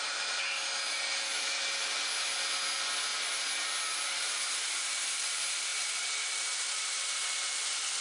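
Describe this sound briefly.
Dyson DC07 upright vacuum cleaner running steadily with a high whine, vacuuming cat litter off a carpet, with its post-motor HEPA filter removed.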